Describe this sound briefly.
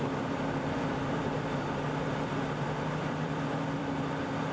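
Steady in-flight noise of a jet aircraft heard from inside, a rushing of airflow and engines.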